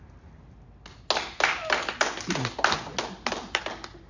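Hands clapping, a quick uneven run of claps starting about a second in, with a little laughter mixed in near the middle.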